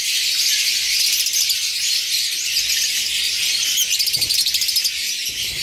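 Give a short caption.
A cage full of lovebirds chattering: a dense, continuous mass of shrill chirps and squeaks.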